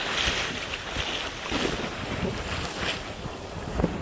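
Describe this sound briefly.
Surf breaking and washing through the shallows.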